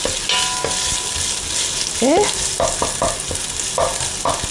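Sliced onions sizzling in hot oil in an enamelled cast-iron pot while a wooden spoon stirs them, with a steady hiss of frying. The spoon knocks and scrapes against the pot five or six times.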